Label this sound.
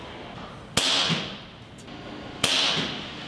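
air rifle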